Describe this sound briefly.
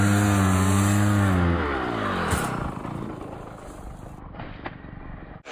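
Gas chainsaw revving up and down and cutting into a palm, in three stretches separated by abrupt breaks.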